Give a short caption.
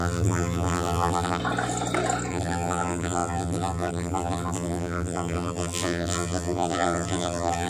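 Steady low electrical hum with a faint running-water trickle behind it.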